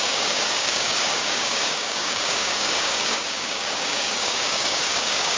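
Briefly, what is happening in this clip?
Waterfalls falling and splashing onto rock and into a pool: a steady rushing of water that changes tone abruptly a few times as the falls change.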